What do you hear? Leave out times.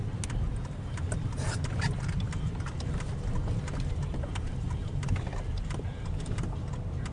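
Car cabin noise while driving.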